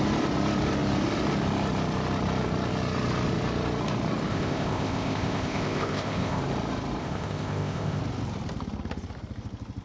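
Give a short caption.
2012 Honda Foreman 500 ATV's single-cylinder engine running as it is ridden.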